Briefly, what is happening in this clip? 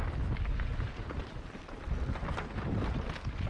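Wind buffeting the microphone of a mountain bike's on-board camera as it descends a rough trail, with a steady stream of clattering knocks and rattles from the tyres and bike over rocks and roots.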